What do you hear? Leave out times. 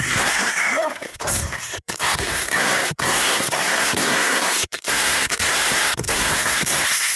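Fireworks and firecrackers going off close by: a dense, continuous crackling and popping. The sound cuts out for an instant several times.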